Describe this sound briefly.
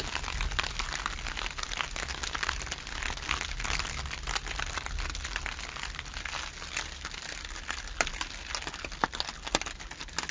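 Rain pattering on a clear plastic sheet stretched over a pit, a dense, irregular run of small drop ticks.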